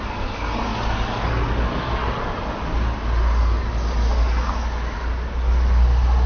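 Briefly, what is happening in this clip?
Town-centre road traffic: vehicles passing.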